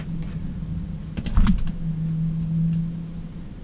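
A few sharp computer keyboard and mouse clicks, the loudest about one and a half seconds in, over a faint steady low hum.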